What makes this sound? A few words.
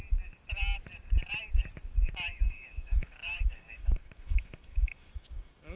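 footsteps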